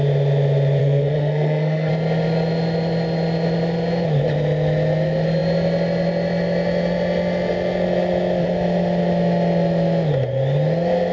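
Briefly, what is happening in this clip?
2018 Kawasaki Z1000SX's inline-four engine running under way, heard on board, its pitch rising and falling with the throttle.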